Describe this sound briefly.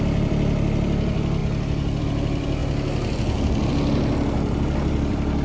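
JCB 16C-1 mini excavator's diesel engine idling steadily.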